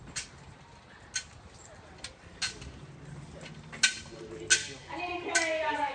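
A series of about seven sharp, irregularly spaced clicks or taps. A voice starts in the background about four and a half seconds in and carries on to the end.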